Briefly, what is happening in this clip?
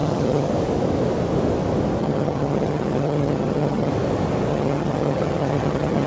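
Sea surf breaking on a beach: a steady rushing wash of waves that swells slightly now and then, with no single wave standing out.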